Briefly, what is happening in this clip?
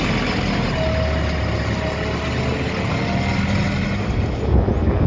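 JCB 3DX Eco Xpert backhoe loader's diesel engine running, with a whine that rises and falls in pitch.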